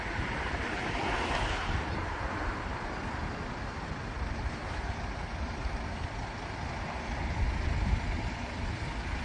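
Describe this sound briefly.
Outdoor road-traffic noise, steady and even, mixed with wind rumbling on the microphone.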